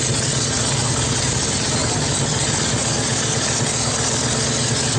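Early vintage motorcycle engines idling steadily.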